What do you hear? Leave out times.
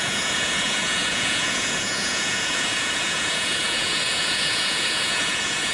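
Handheld gas torch flame hissing steadily as a brass letter is heated and tinned with solder.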